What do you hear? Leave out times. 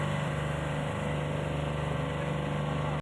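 Engine of a motorized outrigger boat (bangka) running steadily under way, a constant low drone.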